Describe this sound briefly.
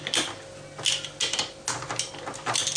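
Irregular light metallic clicks and ticks from a hand driver turning the crankcase bolts on a small two-stroke outboard block, as the bolts are run down by hand to pull the crankcase halves together.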